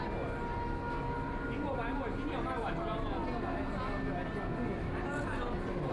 Taipei EXPO Park, Taipei - Walking through the bazaar
Walking through the bazaar, Various shops voices, Binaural recordings, Zoom H4n+ Soundman OKM II
8 February, 15:43